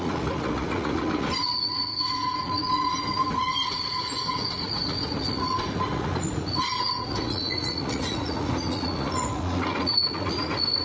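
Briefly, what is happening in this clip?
Komatsu PC200-8 hydraulic excavator travelling and turning on its steel crawler tracks over concrete. The diesel engine keeps up a steady low hum while the tracks squeal high-pitched and creak, the squeals coming and going.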